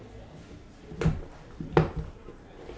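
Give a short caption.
Hands handling a cardboard trading-card box, sliding the inner box out of its outer sleeve.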